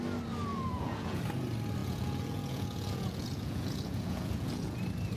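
Dense, continuous low rumble of a large group of Harley-Davidson V-twin motorcycles riding slowly past together.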